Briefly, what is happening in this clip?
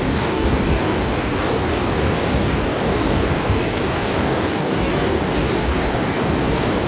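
River white water rushing.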